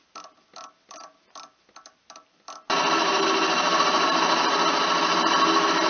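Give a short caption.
Mini lathe boring out the compound slide casting: the cutting tool scrapes and rasps steadily inside the spinning casting's bore.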